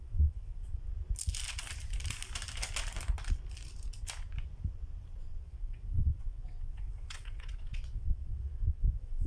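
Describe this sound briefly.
Pages of a stamp stockbook being turned.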